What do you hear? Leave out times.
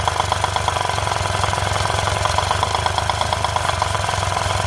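Honda Dio 50 cc two-stroke scooter engine running with the variator cover off, the belt and variator exposed.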